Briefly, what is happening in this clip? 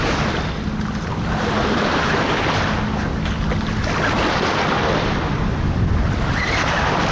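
Small waves washing up onto the sand at the water's edge.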